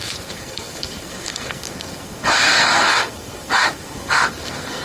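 Breathy puffs of air: one long airy exhale about two and a half seconds in, then two short puffs.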